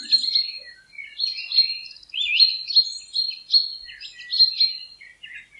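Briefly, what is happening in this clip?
Songbirds chirping and trilling in fast, dense high-pitched phrases.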